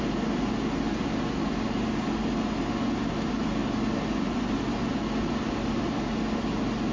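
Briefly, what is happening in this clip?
Wood-burning stove running with a steady whirring hum and a low drone, with a couple of faint ticks.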